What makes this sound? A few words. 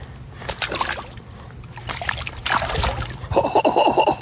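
water splash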